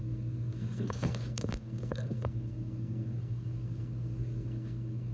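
Handling of a toy's cardboard-and-plastic packaging: scattered light clicks and one sharp snap about one and a half seconds in, over a steady low hum.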